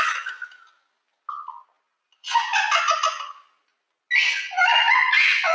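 Two girls laughing hard in three bursts, with short pauses between.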